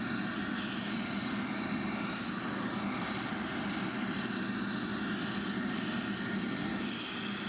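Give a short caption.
Vacuum cleaner running steadily, sucking air through a funnel and a thin plastic tube pushed into a car's lower grille to pull out trapped leaf debris.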